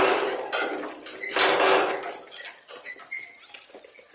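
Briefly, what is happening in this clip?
Goats' hooves clattering on a livestock trailer's floor and metal step as they jump out.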